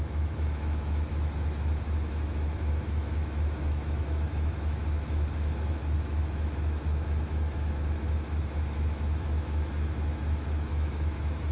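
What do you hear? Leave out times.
Diesel engine of a stationary passenger train running steadily at idle: a constant low, pulsing hum.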